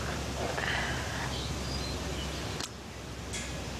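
A single sharp click as a homemade chopstick-and-rubber-band mini crossbow fires, near the end, over faint outdoor background noise.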